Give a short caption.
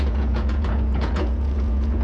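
JCB JS130 tracked excavator's diesel engine running steadily under load while it digs and slews. Some of its steady tones drop out and return as the work changes.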